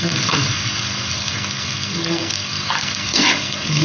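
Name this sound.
frying food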